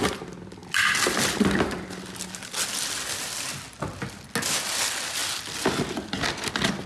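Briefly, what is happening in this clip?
Plastic wrapping crinkling and a cardboard box being handled as a handheld vacuum cleaner is unpacked, with several sharp knocks and clatters scattered through.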